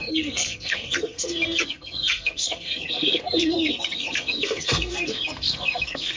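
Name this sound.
chicks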